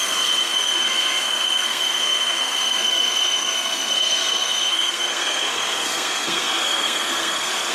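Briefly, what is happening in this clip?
Rock&Rocker 8-1/2-inch dustless table saw with a 60-tooth blade running at speed with a steady high whine, ripping a board lengthwise.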